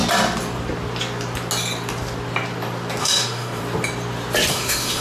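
Spoons and forks clinking and scraping on plates as people eat: a handful of separate clinks, the loudest about three seconds in. A low steady hum runs underneath.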